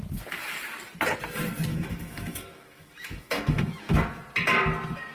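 Irregular knocks, thumps and rustling of things being handled and moved about, with a few sharper knocks in the second half.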